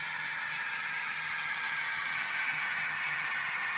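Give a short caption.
N-scale Union Pacific model locomotive and its train running along the layout track.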